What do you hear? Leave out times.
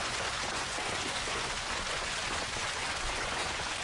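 Steady rain falling on a tent: an even, unbroken hiss made of many small drop impacts.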